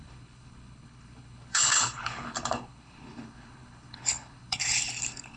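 Kitchen utensils clinking and knocking against dishes: two sharp clinks about one and a half seconds in with a short clatter after them, then a single clink and another brief clatter about four and a half seconds in.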